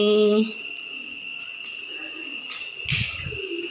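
A Red Dao (Iu Mien) folk singer's held note ends about half a second in. A pause between sung lines follows, with only a faint steady high hum and a short soft low bump about three seconds in.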